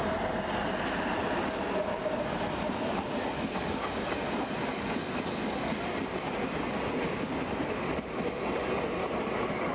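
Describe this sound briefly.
Diesel-electric multiple unit (DEMU) local train arriving along a platform, its coaches rolling past with a steady rumble and wheel clatter.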